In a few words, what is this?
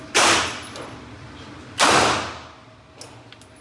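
pistol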